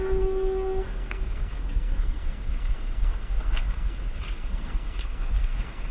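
Wind rumbling on the microphone, with a few faint clicks scattered through. Right at the start a steady pitched tone sounds for about a second, then fades.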